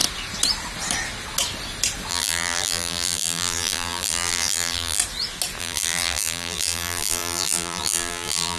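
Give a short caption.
Birds chirping.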